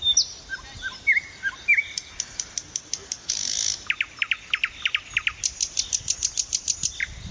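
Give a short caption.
Small birds chirping and calling.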